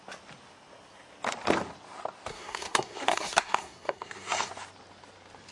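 Handling noise: a run of clicks, light knocks and rustles from about a second in until about four and a half seconds in.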